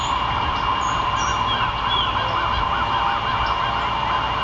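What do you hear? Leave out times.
Wild songbirds singing.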